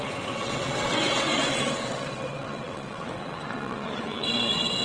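Street traffic noise from passing vehicles, with a high-pitched tone coming in near the end.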